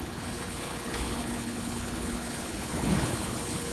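Steady background hum of a factory floor: a constant low tone over even noise, with a small swell about three seconds in.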